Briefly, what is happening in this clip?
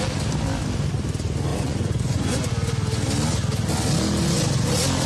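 Several enduro dirt-bike engines running at once, revving up and down as the bikes are worked over logs in mud, their pitch rising and falling.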